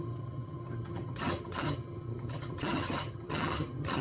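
Industrial sewing machine stitching through layered cotton and felt in about five short runs, starting about one and a half seconds in, as the seam is guided around a curve. Between runs its motor keeps up a steady low hum.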